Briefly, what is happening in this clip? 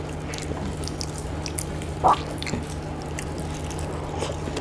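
Close-up eating sounds: chewing and wet mouth smacks of soft khichdi eaten by hand, with scattered sharp clicks from fingers and plate. A steady low hum runs underneath.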